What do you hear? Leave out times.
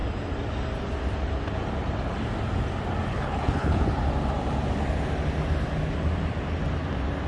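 City street traffic: engines running in a steady rumble.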